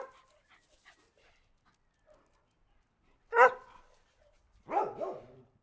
Sound effects > Animals
ANMLDog 2 dogs barking
2 dogs barking in a suburban backyard. Recorded with Zoom H6e and processed in iZotope
bark, dog, barking